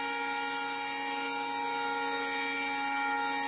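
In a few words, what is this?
train horn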